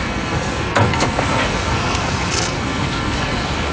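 A pickup truck's door slams shut about a second in, with a second lighter click just after, over a low steady rumble.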